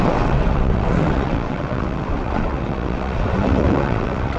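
Steady wind on the microphone over small waves lapping in shallow water.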